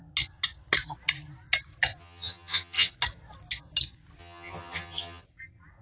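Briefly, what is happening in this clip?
Machete blade chopping and shaving bark off green sticks.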